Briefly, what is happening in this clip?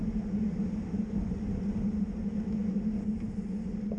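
Steady wind and road rush on the microphone of a camera riding in a pack of road-racing bicycles, a constant loud noise with a low hum.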